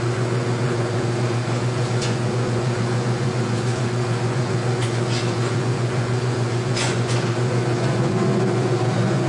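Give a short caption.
Steady hum of running projection-booth equipment, with a few sharp clicks and knocks as 35mm film reels are handled at the rewind bench.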